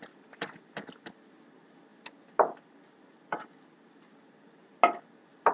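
Wooden spoon stirring thick vegetable soup in a stainless steel pot, knocking against the pot: a few light ticks at first, then four louder knocks about a second apart in the second half.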